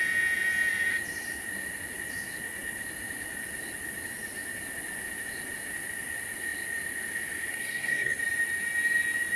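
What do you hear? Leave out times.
Insect chorus: a steady shrill drone with overtones under a continuous high hiss.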